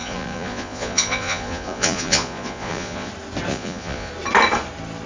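A metal spoon clinking against a ceramic bowl and a cooking pot as potato pieces are scraped in: several sharp separate clinks, the loudest about four and a half seconds in.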